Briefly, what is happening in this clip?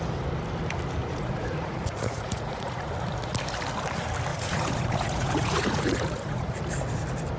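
River water lapping under a steady low hum.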